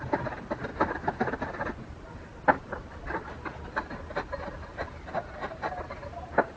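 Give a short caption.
Hand chisel paring a small block of wood, pushed by hand: a string of irregular sharp clicks and crackles as the blade shears off chips, a few of them louder.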